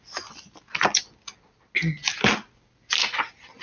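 A picture book being handled and opened: a few short paper rustles and crackles from its pages and cover.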